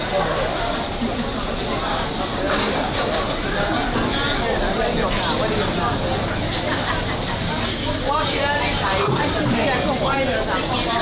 鴨母寮市場, North Dist., Tainan City - Old market
Old market, Sellers selling sound